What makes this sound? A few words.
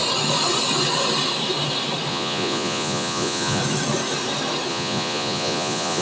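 hot air station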